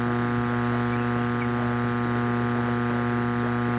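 Steady electrical mains hum in the broadcast audio, one unchanging buzzy tone with a string of overtones.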